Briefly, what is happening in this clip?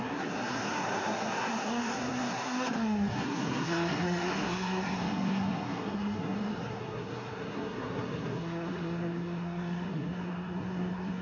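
Mitsubishi 4G63 four-cylinder engine under full-throttle drag-strip acceleration, its pitch climbing in each gear and dropping back at every upshift.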